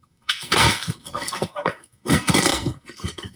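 Packing tape on a cardboard box being slit with a utility knife and torn open, in two noisy bursts, followed by the cardboard flaps being pulled back.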